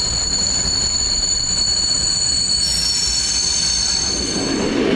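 Flåm Railway train's steel wheels squealing against the rails over the steady rumble of the carriage: several high, held squeal tones that stop near the end as the lower rumble grows louder.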